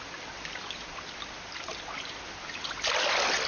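Water trickling and lapping around a canoe, with a louder splash about two and a half seconds in.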